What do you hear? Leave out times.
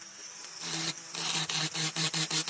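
Ryobi ONE+ 18V brushless cordless rotary tool spinning a tungsten carbide burr against the aluminium port of a Predator 212 non-hemi cylinder head: a steady high whine with grinding rasp.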